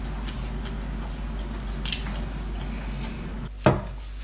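Close-up eating sounds: wet mouth clicks and smacks while chewing king crab leg meat, with one sharp thump near the end.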